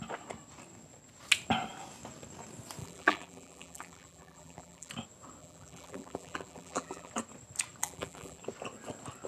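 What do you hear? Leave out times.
A person chewing quail balut with the mouth close to the microphone: wet chewing with many irregular sharp smacks and clicks.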